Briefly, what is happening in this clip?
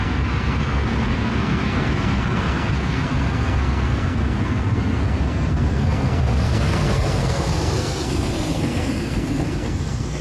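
A vehicle passing close by.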